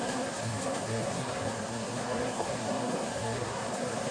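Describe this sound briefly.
Sweet pani puri water boiling in an aluminium pot on the stove, a steady, even bubbling hum.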